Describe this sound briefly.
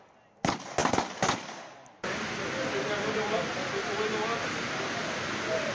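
Pistol shots on an outdoor firing range.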